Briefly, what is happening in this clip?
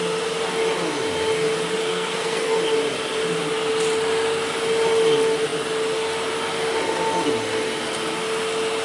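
Vacuum cleaner running steadily on a rug, a constant motor hum with a whine above it and a rush of suction air.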